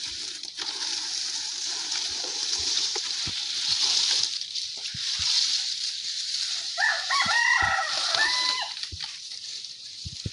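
A rooster crows once, a call of about two seconds with stepped pitches, about two-thirds of the way in, over a steady high hiss.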